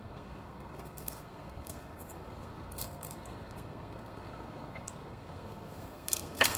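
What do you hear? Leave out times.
Metal spatula scraping under puff pastries on a parchment-lined metal baking tray.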